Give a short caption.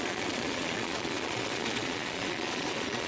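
Model GP38 diesel locomotive and its boxcars rolling along the track: a steady, crackly running noise of motor and wheels on rail.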